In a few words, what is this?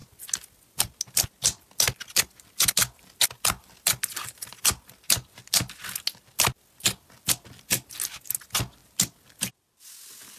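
slime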